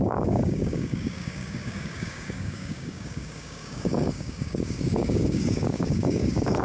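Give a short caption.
Gusting wind rumbling on the microphone, over four-wheel-drive engines working hard during a snatch-strap recovery of a Nissan X-Trail stuck in soft sand.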